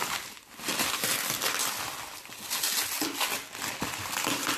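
Plastic bubble wrap crinkling and rustling as gloved hands pull it off a box, with a few sharper crackles near the end.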